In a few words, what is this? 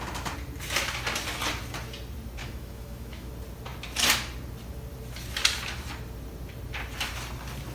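paper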